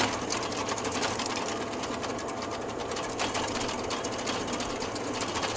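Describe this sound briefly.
Small stump grinder's engine running and speeding up.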